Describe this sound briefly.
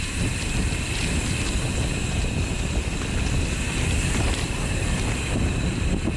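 Steady wind rush buffeting the microphone of a handlebar-mounted camera on a mountain bike riding a dirt singletrack, along with the rumble of the bike rolling over the trail.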